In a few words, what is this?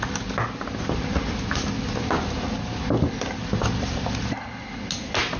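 hand tools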